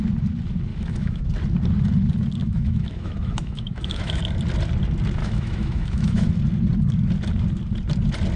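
Heavy wind rumble on the microphone as a mountain bike rides fast down a dirt trail, with short clicks and rattles from the bike over the bumps.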